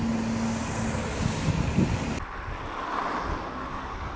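Road traffic: a motor vehicle's engine and tyre noise from the street, with a steady engine tone for the first two seconds. About two and a half seconds in, the sound cuts abruptly to a quieter, fading hiss.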